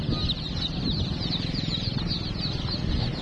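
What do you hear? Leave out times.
A bagful of young chicks peeping continuously, many rapid high cheeps overlapping, over a low steady engine rumble.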